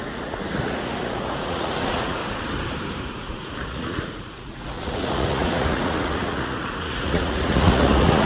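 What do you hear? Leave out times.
Surf breaking on a sandy beach: a continuous wash of waves.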